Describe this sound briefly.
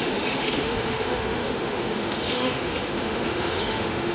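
Honeybees buzzing steadily around an open nuc hive.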